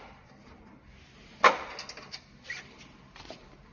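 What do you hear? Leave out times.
Irregular clicks and knocks of a treadmill's hard plastic display console housing being handled and worked loose during a display replacement.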